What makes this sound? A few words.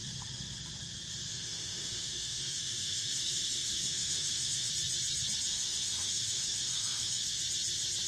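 insects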